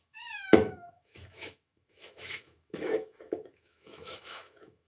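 Kitchen knife sawing and scraping through raw chicken on a wooden cutting board in short repeated strokes, with a sharp knock of the blade on the board just before a second in. A cat meows once, briefly, near the start.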